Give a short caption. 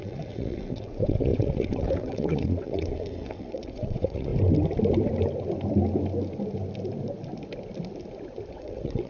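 A scuba diver breathing through a regulator underwater.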